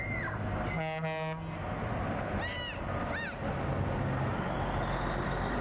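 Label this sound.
truck horn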